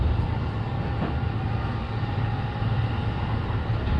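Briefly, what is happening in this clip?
Running noise of a JR East E531-series electric commuter train heard inside the passenger car.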